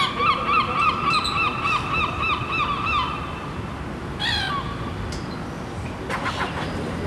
recorded with KORG MR-2, seagulls